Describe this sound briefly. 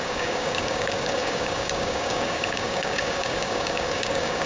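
Underwater ambience heard through a diving camera: a steady hiss with irregular, sharp clicks scattered throughout.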